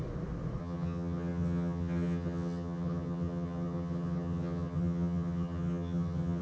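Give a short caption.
Steady low rumble of a SEPTA Regional Rail push-pull train heard inside the passenger coach, with a faint hum over it.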